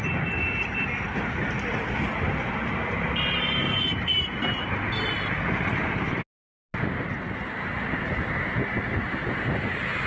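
City road traffic heard from a moving vehicle: a steady rumble of engines and tyres, with short vehicle horn toots once near the start and a few times around the middle. The sound cuts out for about half a second about two-thirds of the way through.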